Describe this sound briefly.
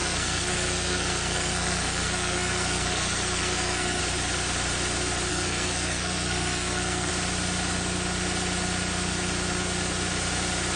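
Steady hum and hiss with no events, unchanging throughout. The film itself carries no sound of its own.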